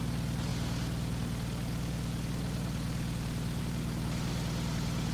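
UL Power UL520iS six-cylinder, air-cooled aircraft engine running steadily at about 1180 rpm, heard from the cockpit.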